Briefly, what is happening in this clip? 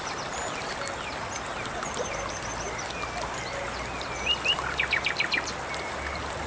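Forest ambience: a steady rush of running water.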